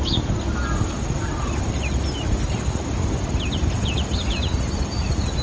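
Grey warbler singing faintly: thin, high wavering notes that build into a quavering trill in the second half, over a faint steady high hiss.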